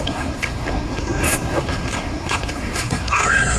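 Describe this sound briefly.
Close-up eating sounds: wet chewing and mouth clicks while a woman eats, with chopsticks tapping the dish.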